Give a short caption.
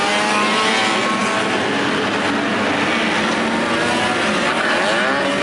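A pack of 1500cc banger racing cars running together on the track, several small engines revving up and down at once over continuous tyre and track noise.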